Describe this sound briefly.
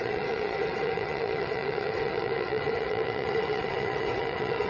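Pet grooming dryer blowing steadily: a constant rush of air over an unchanging motor hum.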